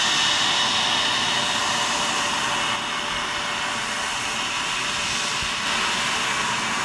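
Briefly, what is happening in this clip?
Airbus A321neo's turbofan engines running at taxi power: a steady jet whine over a rushing hiss.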